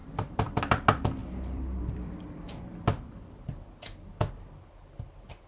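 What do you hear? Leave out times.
Wooden-mounted rubber stamp knocking against the work surface in quick runs of taps.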